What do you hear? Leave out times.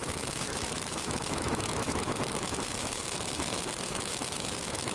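Ground fountain fireworks hissing as they spray sparks, over a steady rush of flowing water.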